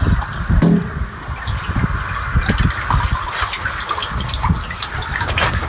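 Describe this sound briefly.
Water dripping and splashing in a well as a rusty metal bucket is hauled up on a magnet-fishing rope, with scattered knocks and scrapes of the bucket and rope being handled.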